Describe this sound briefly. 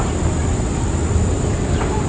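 Steady high-pitched insect drone with scattered short bird chirps over a low, steady rumble.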